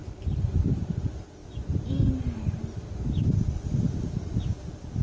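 Wind buffeting the microphone in irregular low rumbling gusts, with a few faint short bird chirps above it.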